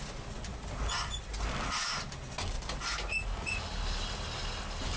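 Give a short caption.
Engine and road noise inside the cab of a GMC 6000 cab-over moving truck as it drives.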